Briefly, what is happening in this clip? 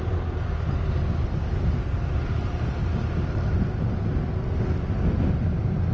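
A vehicle engine drones while driving along a road, with wind buffeting the microphone in a rough low rumble.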